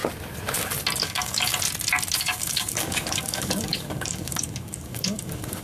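Cooking oil in a frying pan on the stove, with a dense run of small crackles and pops that is busiest from about one to five seconds in.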